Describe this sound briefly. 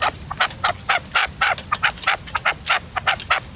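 Red-legged partridge calling.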